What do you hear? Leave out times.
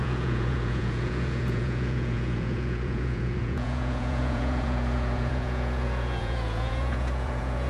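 Avant 700-series compact loader's diesel engine running steadily under load while it pushes and lifts snow, its tone shifting abruptly a few times.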